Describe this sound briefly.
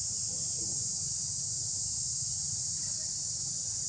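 A steady, high-pitched insect chorus that does not vary, over a low steady rumble, with a few faint short chirps.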